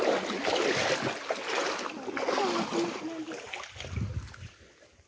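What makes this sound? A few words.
water splashing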